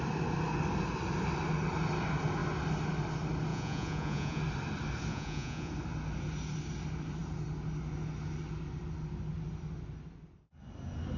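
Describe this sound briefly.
Airbus A320-family jet airliner's engines running on the runway, a steady noise with a low hum and a high whine.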